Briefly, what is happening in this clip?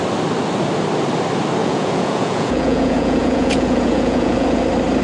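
Steady rushing noise.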